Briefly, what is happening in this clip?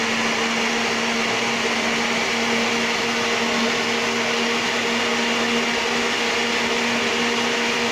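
Electric countertop blender running at full speed, pureeing chopped vegetables into a green smoothie. A steady motor whine with a hiss of churning liquid.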